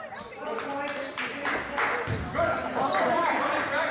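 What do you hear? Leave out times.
A basketball bouncing on a hardwood gym floor during play, amid indistinct voices of players and spectators echoing in the gym.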